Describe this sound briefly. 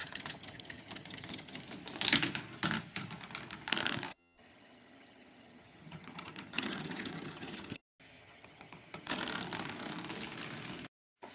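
K'nex ball machine running: a dense clicking and rattling of plastic balls and parts moving through the machine. The sound breaks off abruptly several times.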